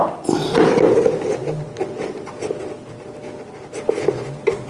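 Knocks and rubbing of hard plastic as gloved hands handle a polypropylene drainage inspection chamber base and push lubricated bungs into its unused outlets. Several sharp knocks come in the first second and a few more near the end.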